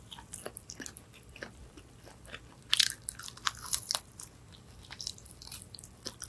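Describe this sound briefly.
Close-up eating sounds of fried chicken wings being torn apart, bitten and chewed: many irregular crisp crunches and wet mouth clicks.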